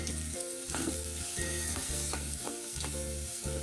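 Chopped onions sizzling as they fry in hot oil in a wok, with a metal spatula scraping and tapping the pan several times as they are stirred.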